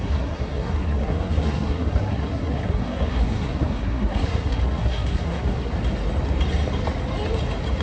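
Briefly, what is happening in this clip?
Steady low rumble of wind buffeting the microphone over open-air city-square ambience, with faint distant voices of passers-by.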